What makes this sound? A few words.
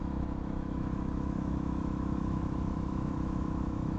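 motorcycle engine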